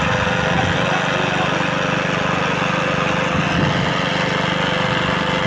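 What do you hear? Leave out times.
An engine running steadily.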